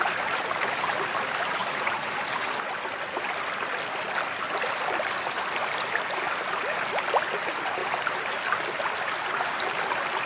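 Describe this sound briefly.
Water from a sheet spillway falling into a koi pond, a steady splashing and rushing without let-up.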